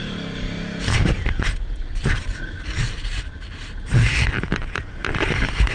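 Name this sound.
motorcycle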